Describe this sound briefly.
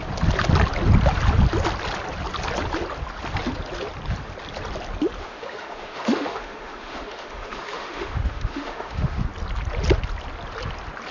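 Wind gusting on the microphone in low rumbles that rise and fall, with light scattered rustles and knocks from gear being handled on dry ground.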